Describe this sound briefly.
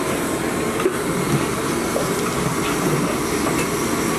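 Long wooden paddle stirring and turning a heap of leafy greens in a large aluminium cooking pot, with a loud steady noise behind it.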